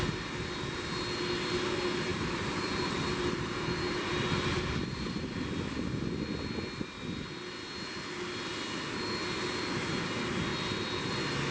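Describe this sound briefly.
Airbus Beluga ST's jet engines running steadily on the ground: a constant high whine over a low rumble.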